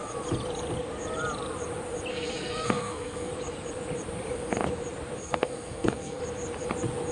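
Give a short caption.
Wild outdoor ambience dominated by insects: a steady high-pitched buzz with rapid, even chirping under it. A steady hum runs beneath.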